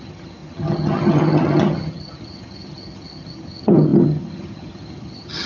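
Earthenware clay-pot lid set down on a wooden table about four seconds in: a sharp knock with a brief ring. About a second in, a low sound lasting about a second, and near the end a short sniff.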